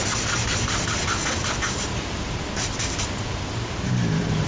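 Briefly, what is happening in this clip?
Stick of charcoal scratching across drawing paper in quick strokes.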